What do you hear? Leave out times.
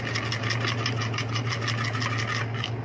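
Metal spoon beating thin flour batter in a ceramic bowl.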